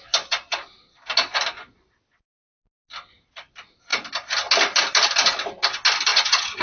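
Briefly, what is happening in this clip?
Hand tools working on the mower's engine: short runs of sharp metallic clicks.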